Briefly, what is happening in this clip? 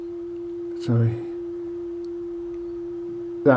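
Pye Black Box transistor amplifier reproducing a steady 350 Hz sine-wave test tone through its speaker, a single pure hum with no wavering.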